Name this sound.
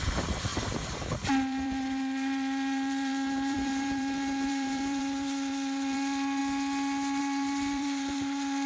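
steam whistle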